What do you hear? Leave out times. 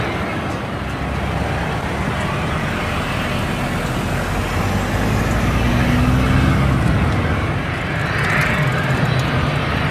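Boeing 747-8F freighter's General Electric GEnx jet engines running as the airliner rolls out along the runway after landing: a steady jet rumble and hiss with a faint engine hum that rises slightly now and then.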